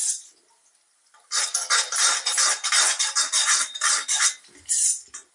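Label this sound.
stirring pot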